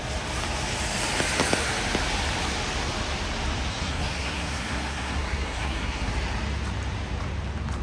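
Steady rain hiss on a wet city street, with a car's tyres hissing on the wet road as it passes, loudest about one and a half seconds in.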